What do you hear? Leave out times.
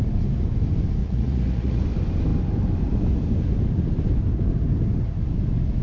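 Steady, loud wind rushing over the camera microphone on a moving motorcycle, with the bike's engine note faintly beneath it.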